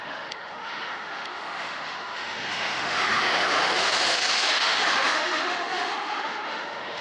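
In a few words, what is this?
model jet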